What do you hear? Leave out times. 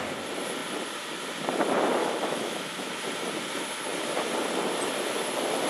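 Case IH Steiger 400 Rowtrac tractor running under load while pulling a toolbar applicator through the soil, a steady mechanical din.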